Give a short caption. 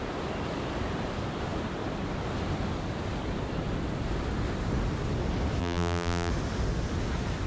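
Rough surf breaking and surging among boulders, a loud, steady wash of waves, with wind buffeting the microphone.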